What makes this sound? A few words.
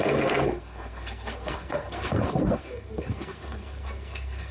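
sewing machine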